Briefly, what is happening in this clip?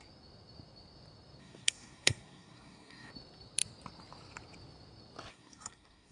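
Steady chorus of night insects, a continuous high trill.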